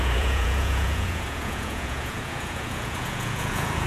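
Street ambience: a steady noisy hiss with a low vehicle-engine hum that fades after about the first second.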